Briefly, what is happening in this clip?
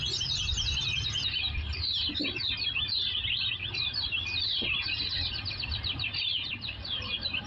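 A group of white-eyes (pleci) chirping and twittering without pause, a dense chorus of quick, high, downward-sweeping notes, over a steady low hum.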